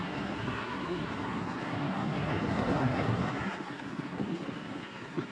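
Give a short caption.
John Deere tractor's diesel engine pulling a loaded slurry tanker, its tyres churning through muddy puddles.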